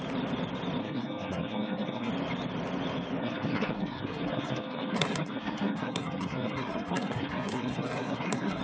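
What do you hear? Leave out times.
Semi-truck's diesel engine and tyre noise at highway cruising speed, heard inside the cab as a steady drone.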